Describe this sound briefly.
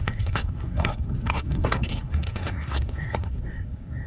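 A freshly caught rohu flapping and slapping on a rocky bank: a run of sharp, irregular knocks and taps against stones, over wind rumbling on the microphone.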